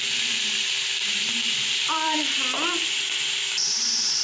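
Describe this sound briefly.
Chopped onion and spices sizzling steadily in hot oil in a metal kadai on a gas stove, with a few faint clicks.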